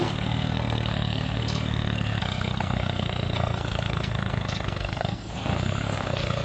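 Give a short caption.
Tractor engine running steadily with a low, even drone.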